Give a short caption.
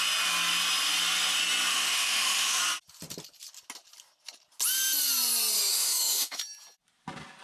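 Electric hand planer cutting down a pine board.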